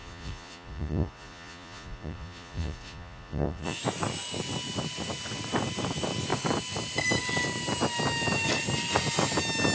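A pencil scratching marks onto a hard plastic dash panel, then, about three and a half seconds in, a handheld rotary tool cutting into the plastic, running with a steady high whine and hiss whose pitch shifts a little as it bites.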